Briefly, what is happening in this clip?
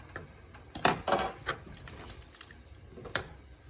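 A metal spoon and a silicone spatula stirring thick ground-beef and tomato meat sauce in a large pan. There is soft scraping, with a few sharp clicks and knocks of utensil against pan.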